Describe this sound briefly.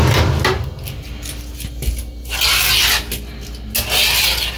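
Fingerboard wheels rolling and scraping across a porcelain bathroom sink in a few short passes, with sharp clacks of the board against the basin.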